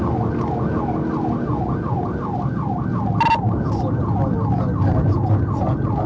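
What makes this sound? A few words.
police siren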